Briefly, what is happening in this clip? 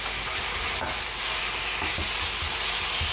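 A metal spoon clicks against a glass container as a starch-thickened sauce is stirred.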